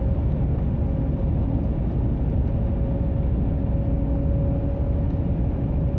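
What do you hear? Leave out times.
Heavy truck's diesel engine and road noise heard inside the cab while cruising on a highway: a steady low rumble with a steady whine running through it.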